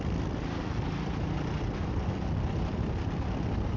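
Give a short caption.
Racing kart engine running hard during a race, its pitch rising and falling with the throttle over a steady rush of noise.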